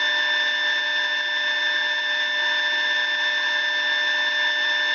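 Wood lathe spinning a hickory blank while a hand-held turning tool cuts it, a steady high whine over a shaving hiss, sped up fivefold.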